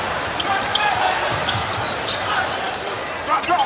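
A basketball being dribbled on a hardwood arena court, short bounces over a steady murmur from the arena crowd.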